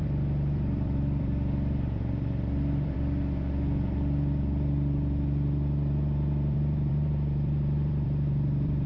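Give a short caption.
Straight-piped heavy truck diesel engine with no mufflers, heard from inside the cab as the truck pulls away at low speed.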